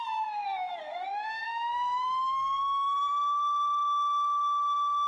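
Police car siren wailing: a loud, high steady tone that sweeps down about half a second in, climbs slowly back up, and then holds.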